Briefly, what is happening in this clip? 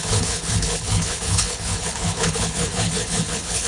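3D-printed carbon-fibre PLA hand saw cutting a thin strip of wood.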